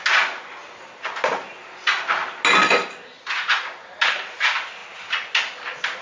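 Irregular clatter of kitchenware: a spoon scraping and tapping a small metal saucepan as it is emptied into a plastic mixing bowl, then the bowl knocking on the stove grate as bread dough is mixed by hand. Short knocks and clicks come about two a second, with a longer, louder clatter a little past two seconds in.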